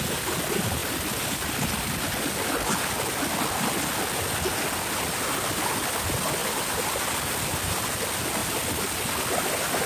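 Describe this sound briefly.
Steady rushing wind noise on the microphone while travelling along a paved road.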